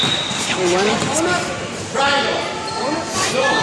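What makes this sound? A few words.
whistle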